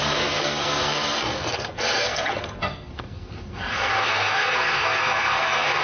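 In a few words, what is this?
power ratchet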